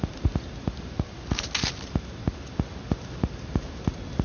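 Hand scissors snipping through a cucumber leaf stalk, one crisp cut about one and a half seconds in, as the leaves are thinned out. Under it runs a steady soft ticking, about four clicks a second.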